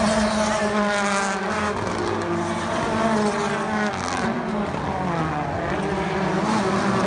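Turbocharged rallycross Supercars racing past, their engines revving hard, the pitch climbing and dropping again and again through the gears.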